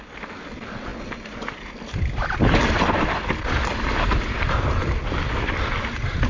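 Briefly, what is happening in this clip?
Wind buffeting an action-camera microphone as a mountain bike descends a dirt trail. Tyres roll over dirt and gravel, and the bike rattles and knocks over rocks and roots.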